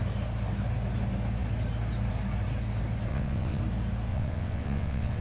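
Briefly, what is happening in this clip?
Miniature zoo train's engine running with a steady low drone as the train moves along, heard from an open passenger car behind it.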